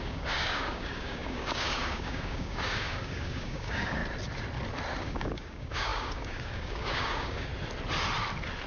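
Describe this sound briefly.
Wind buffeting the microphone on a fast mountain-bike descent: a constant heavy rumble.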